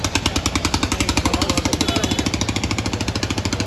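A boat's engine chugging at a fast, even beat of about a dozen pulses a second over a low hum. It grows louder just after the start and then holds steady.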